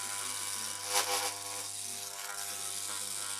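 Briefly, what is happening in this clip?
Corded electric hair clippers buzzing steadily as they are run through the hair.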